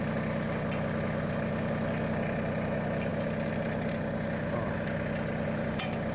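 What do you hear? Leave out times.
Compact LS MT2-series tractor's diesel engine running at idle.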